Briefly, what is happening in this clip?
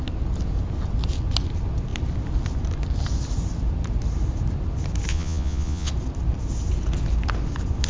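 A sheet of paper being folded and creased by hand on a table: scattered light taps and soft rustles over a steady low hum.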